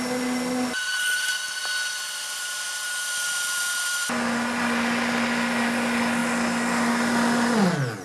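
Optimum 9200 high-speed blender running on high, blending chia seeds and almond milk. Its steady motor note changes abruptly twice, then it winds down in a falling whine and stops near the end.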